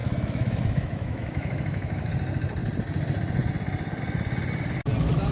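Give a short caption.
Roadside traffic noise from passing vehicles.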